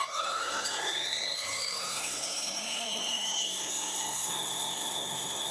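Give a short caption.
Align T-Rex 600 ESP electric RC helicopter spooling up.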